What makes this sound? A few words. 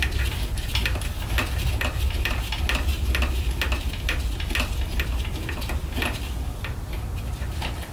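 ratchet wrench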